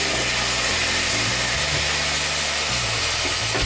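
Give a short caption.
Crushed shallots sizzling steadily in hot oil in an aluminium kadai, stirred and scraped with a metal ladle as they fry.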